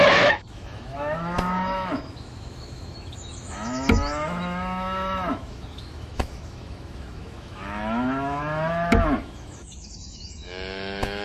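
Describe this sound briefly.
Cattle mooing.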